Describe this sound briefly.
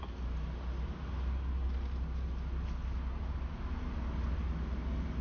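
Cleaver chopping meat on a wooden block.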